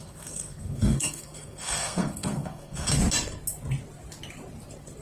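Tableware clinking and knocking on a table: a few sharp knocks about a second in and a louder cluster about three seconds in, with a short scrape between them.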